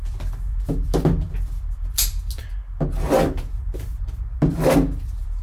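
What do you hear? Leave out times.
A plastic-wrapped cardboard trading-card box being unwrapped and opened by gloved hands: irregular rustling and scraping of the wrap and cardboard, with scattered sharp taps and knocks. A steady low hum sits underneath.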